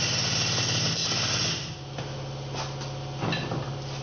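Rapid hammering on the car's steel body structure while it is held under a hydraulic pull: a burst of close-spaced strikes lasting nearly two seconds, then a couple of single knocks. The metal is being knocked through under tension so that it gives and moves into shape.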